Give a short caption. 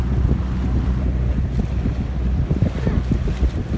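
A small motor boat's engine runs at low speed as a steady low drone.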